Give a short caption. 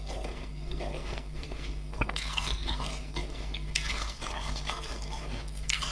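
Frozen slush ice being chewed and crunched between the teeth, close to a clip-on microphone: irregular crunching throughout, with a few sharp cracks as pieces break.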